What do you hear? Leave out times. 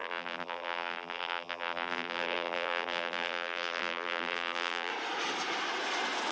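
Boeing 737 passing low overhead on approach with its gear down. Its twin CFM56 turbofan engines rise to a loud, rushing roar with a faint high whine that slowly slides down in pitch.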